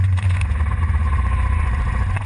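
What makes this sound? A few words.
motorcycle engine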